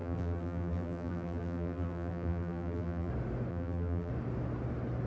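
Airliner cabin noise in flight: a constant rush of air over a steady low hum.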